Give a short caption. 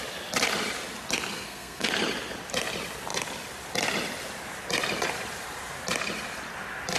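Consumer fireworks from a Bright Star selection box: a fountain hissing steadily.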